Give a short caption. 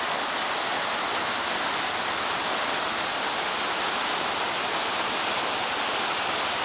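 Floodwater rushing and churning in a fast current: a steady, loud rush of water.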